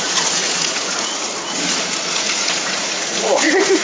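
Steaks sizzling on the grate over flaming charcoal in a kamado grill, with scattered crackles and pops as basting butter drips onto the coals.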